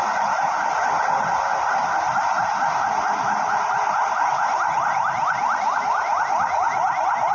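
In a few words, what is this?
police siren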